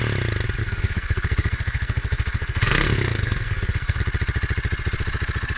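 Rusi Classic 250i's oil-cooled 250cc single-cylinder fuel-injected engine idling through its stock exhaust with a steady beat. It is blipped twice: a brief rev right at the start and another about two and a half seconds in.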